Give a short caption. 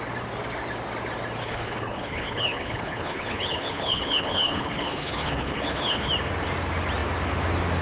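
Forest ambience: insects droning steadily at a high pitch.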